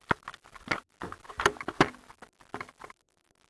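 Handling noise from a webcam being moved about: irregular clicks, knocks and bumps for about three seconds, then settling down.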